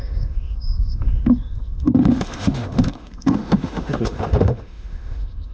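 Plastic handling noise: a run of knocks, scrapes and rustling as a plastic freezer pack and container are moved about in a plastic bin of freshly caught whitebait, from about two seconds in until nearly five. Wind rumbles on the microphone throughout.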